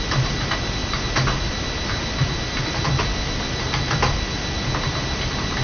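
Computer keyboard being typed on: irregular key clicks, several a second, over a steady hiss with a faint high whine.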